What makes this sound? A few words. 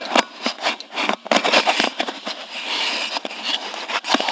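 microphone handling noise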